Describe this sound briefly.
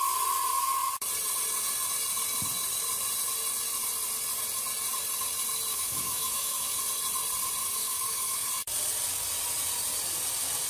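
Large horizontal band sawmill running, its blade cutting lengthwise through a big squared log with a steady hiss.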